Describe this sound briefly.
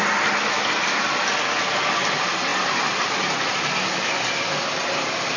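Model railway train running on the track.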